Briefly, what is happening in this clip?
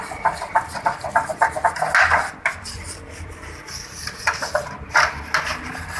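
Quick, rapid rubbing strokes of a bristle brush scrubbing a Honda Spacy 110cc cylinder head in a tray of dirty cleaning liquid.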